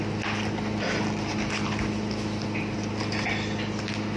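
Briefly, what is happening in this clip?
Plastic forks and spoons clicking and scraping against fried chicken in cardboard food boxes, with paper wrappers rustling, in a handful of sharp little clicks over a steady low hum.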